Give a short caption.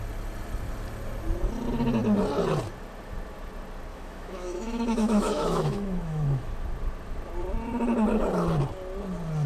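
Male lion's territorial roar: about six long roars that rise and fall.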